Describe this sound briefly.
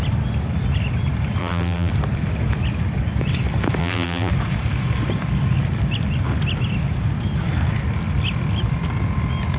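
Outdoor marsh ambience: a steady high-pitched hum over a low rumble.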